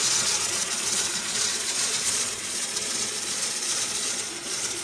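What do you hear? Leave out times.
Metal Merkur construction-set model of a single engine cylinder running, its crankshaft, camshaft, pushrods and rocker arms clattering and rattling steadily.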